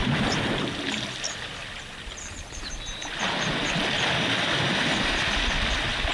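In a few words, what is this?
elephant splashing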